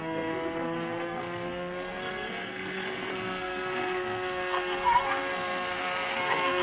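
Evolution .46 two-stroke glow engine of a Tribute 36 RC airplane running steadily at high revs in flight. It grows louder near the end as the plane passes close by, and its pitch starts to drop as it goes past.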